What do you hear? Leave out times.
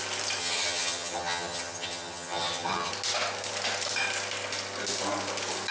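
An omelette frying in a non-stick pan on a gas stove: a steady sizzle with many scrapes and taps of a metal utensil against the pan.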